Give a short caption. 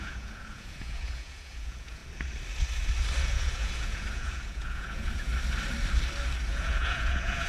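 Wind rushing over a head-mounted camera's microphone while skiing downhill, with the hiss and scrape of skis on packed snow swelling and fading through the turns.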